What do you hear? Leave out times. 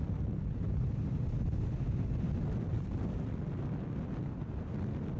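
Loud, steady rush of freefall wind buffeting a skydiver's helmet-mounted camera microphone.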